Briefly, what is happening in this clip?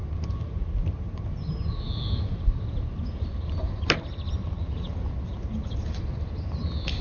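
Outdoor ambience after snowfall.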